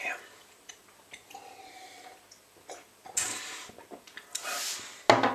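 A person sipping and slurping fizzy orange soda from a glass, with a short hum, and a sharp knock of the glass near the end.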